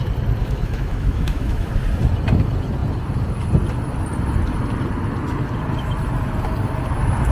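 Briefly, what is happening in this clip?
City-street ambience: a steady low rumble of road traffic, with a few scattered light clicks and taps.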